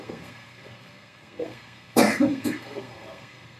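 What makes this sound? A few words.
cough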